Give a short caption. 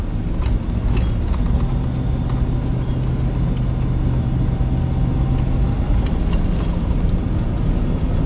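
A car driving on a packed-snow road, heard from inside the cabin: a steady low engine and tyre rumble with a few light knocks and rattles.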